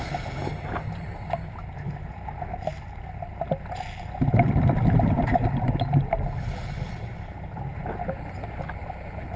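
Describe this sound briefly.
Scuba regulator underwater.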